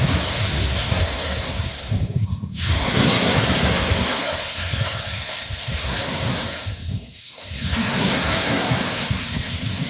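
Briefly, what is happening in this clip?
Small sea waves breaking and washing up a sandy beach.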